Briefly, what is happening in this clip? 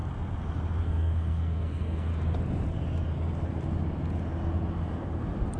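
Wind rushing over the microphone of a moving bike along a road.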